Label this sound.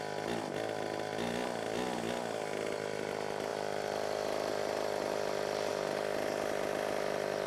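chainsaw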